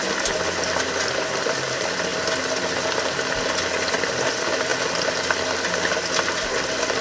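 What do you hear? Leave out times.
Heavy rain falling steadily.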